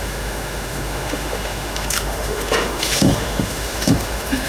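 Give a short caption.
Close-up eating sounds: fingers squishing and mixing flattened-rice pulao and boal fish on a clay plate, with chewing and mouth smacks heard as scattered soft clicks.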